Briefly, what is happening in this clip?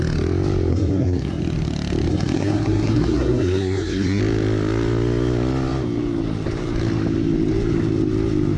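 Kawasaki KLX pit bike's four-stroke single-cylinder engine on a trail ride, revving up and down again and again as the rider throttles on and off through gear changes and turns.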